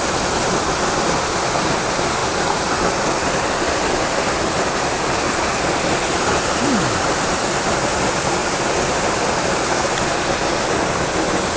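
Waterfall running very loud: a steady, even rush of falling water.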